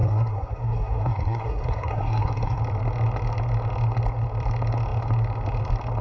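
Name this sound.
wind noise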